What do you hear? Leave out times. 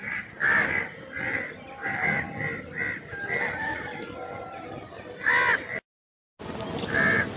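Crows cawing again and again, with other birds chirping among them.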